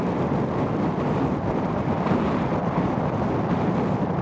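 Wind blowing across the microphone: a steady, rough rush of noise with no tone in it.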